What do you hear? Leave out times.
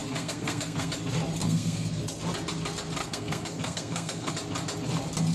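CNC servo-driven 2D wire bending machine running as it forms iron wire into U shapes: a steady motor hum under rapid metallic clicking.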